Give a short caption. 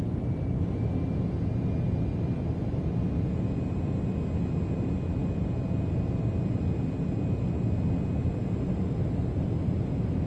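Jet airliner engines and airflow heard from inside the passenger cabin during the climb after takeoff: a steady, even noise with a faint high whine held over it.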